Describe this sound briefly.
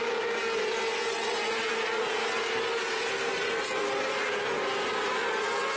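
Several winged mini sprint cars racing together, their high-revving engines blending into a loud, steady drone whose pitch wavers slightly up and down as they circle.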